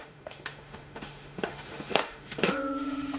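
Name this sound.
vacuum canner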